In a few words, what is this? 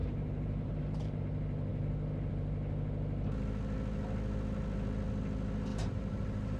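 excavator engine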